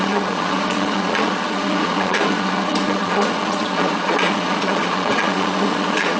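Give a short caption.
Samsung WF8804RPA washing machine's motor humming steadily as the drum turns slowly, trying to balance a single unbalanced item for the inter spin.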